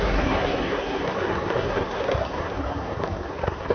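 Steady rush of wind over the microphone mixed with the rolling noise of bicycle tyres on brick paving, with a small knock near the end.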